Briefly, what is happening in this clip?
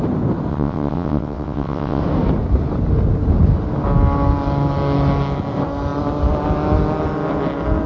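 Small-displacement vintage race car engine, heard from inside the cockpit, running hard at racing pace. Its note climbs and drops repeatedly as it works through the gears.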